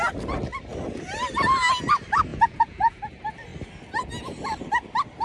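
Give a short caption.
Women laughing hard.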